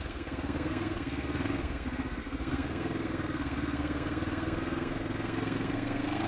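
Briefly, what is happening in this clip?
Kawasaki Ninja 650R parallel-twin engine heard on-board while riding.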